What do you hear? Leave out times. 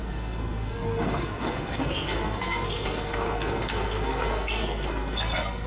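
Komatsu excavator's engine running steadily at a work site.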